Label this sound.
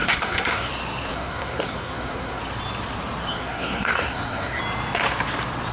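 taps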